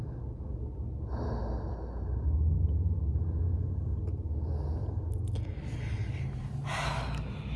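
A person's breathing close to a phone microphone, with two audible breaths, about a second in and near the end, the second the louder, over a low steady rumble.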